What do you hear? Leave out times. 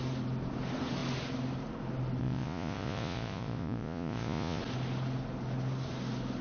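Outboard engine of a Nitro Z20 bass boat running at a steady pitch under way.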